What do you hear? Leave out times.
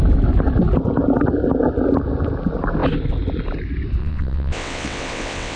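River water heard from underwater.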